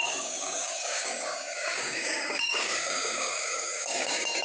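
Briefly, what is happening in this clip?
Metal utensils clinking against a cooking pot: two single clinks.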